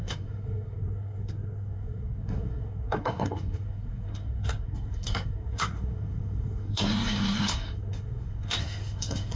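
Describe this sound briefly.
Chuck key working the jaws of a small lathe's three-jaw chuck as a rebar workpiece is clamped and shifted: scattered metallic clicks and knocks over a steady low hum.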